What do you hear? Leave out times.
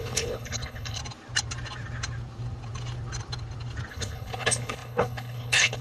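Lug nuts clinking and being threaded by hand onto a car's wheel studs.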